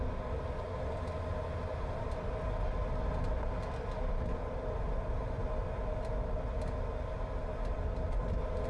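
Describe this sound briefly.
Car driving along: a steady low rumble of engine and tyres on the road, with a constant hum over it.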